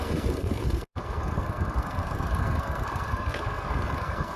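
Road and traffic noise heard while moving along a street, with uneven wind rumble on the phone's microphone. The sound cuts out for an instant about a second in, and a steady hum from passing traffic sets in soon after.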